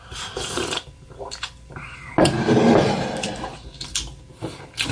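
Drinking from a mug: sips and swallows. There is a sharp knock about two and a half seconds in, and a few light clicks near the end.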